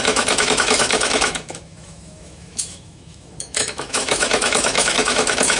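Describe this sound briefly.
Sewing machine running, stitching a seam through the blouse fabric and its pinned lining with fast, even ticking of the needle.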